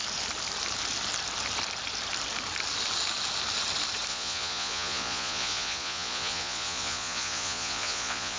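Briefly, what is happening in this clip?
Ribeye steak frying in rendered beef fat in a pan: a steady sizzle with fine crackles.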